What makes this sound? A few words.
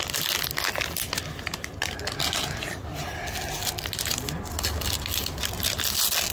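foil wrapper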